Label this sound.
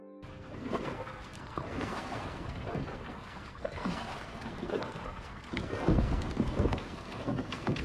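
kayak paddle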